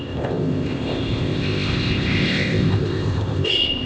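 A motor vehicle passing in the street over a low steady hum. It swells to its loudest about two to three seconds in, then fades. A brief high-pitched tone sounds near the end.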